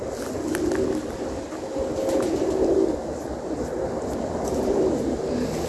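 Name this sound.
pigeon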